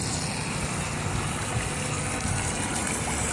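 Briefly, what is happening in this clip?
Traxxas Vector 28 electric RC speedboat running out across the water.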